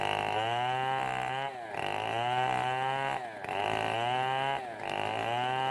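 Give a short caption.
Two-stroke chainsaws, including a STIHL 070, running under load while ripping a timber into lumber.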